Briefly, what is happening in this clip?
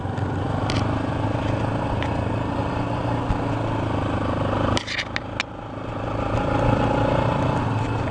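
Yamaha sport quad's engine running under throttle across sand, its pitch shifting as the rider opens and closes the throttle.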